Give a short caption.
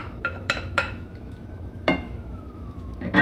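Glass bowls and a spatula clinking and knocking as potato salad is scraped out of one glass bowl into another.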